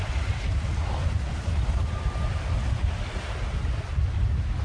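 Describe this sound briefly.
Loud wind buffeting the microphone with a fluttering rumble, over a steady rush of water and waves along the hull of a small trailer-sailer yacht under sail.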